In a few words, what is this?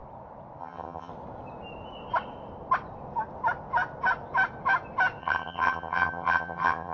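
turkey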